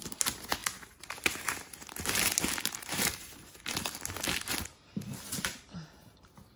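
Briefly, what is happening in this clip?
Clear plastic wrapping being torn and crinkled as it is pulled off a new cutting machine, in bursts of rustling.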